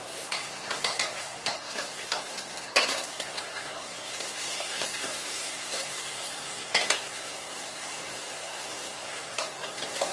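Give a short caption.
Egg fried rice sizzling in a wok over a gas flame. A metal ladle scrapes and clacks against the wok in quick, irregular strokes.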